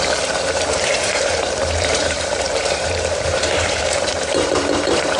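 Cooked mutton bubbling and sizzling in its juices in an open pressure cooker on a high gas flame, stirred with a wooden spatula while the liquid reduces. A quick run of four sharp knocks about four and a half seconds in.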